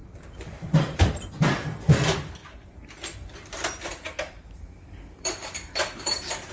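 Irregular knocks, clunks and clicks of handling, with a few heavier thuds about one to two seconds in and lighter clinks near the end.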